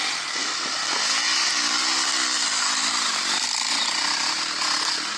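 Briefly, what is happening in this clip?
Enduro dirt bike engines running at high revs.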